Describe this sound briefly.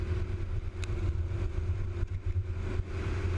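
Honda box-stock kart engine, a small single-cylinder four-stroke, running hard through a race lap, its pitch rising and falling slightly as the kart goes through the corners.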